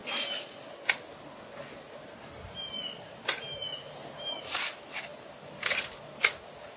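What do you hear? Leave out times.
Insects trilling steadily and high-pitched at dusk, a cricket chorus. Faint short chirps come now and then.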